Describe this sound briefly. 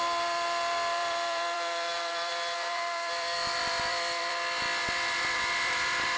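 Cosen CNC wood lathe with a router spindle cutting flutes into a spinning wooden stair baluster: a steady, high-pitched machine whine over a cutting hiss.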